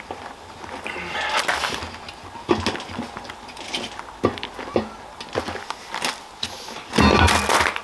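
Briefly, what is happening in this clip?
Work on dismantling a tyre from a bolted beadlock wheel.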